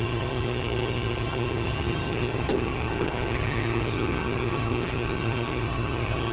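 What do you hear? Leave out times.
Concord outdoor air-conditioning condensing unit running steadily, its compressor low on refrigerant, probably near empty.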